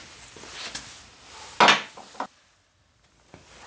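Footsteps, then a sharp, heavy knock about two seconds in with a short ring and a lighter knock just after it: a motorcycle starter motor being set down on the steel-plated workshop floor. A few small clicks follow near the end.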